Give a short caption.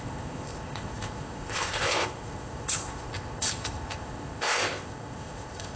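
Harley Panhead rocker arms and rocker-arm support clicking and clinking together as they are handled and fitted, metal on metal. There are many short sharp clicks.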